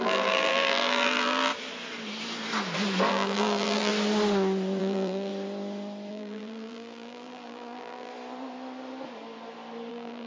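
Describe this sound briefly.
E30 BMW M3 hillclimb race car engines accelerating hard, the engine note climbing through the revs and dropping at each gear change.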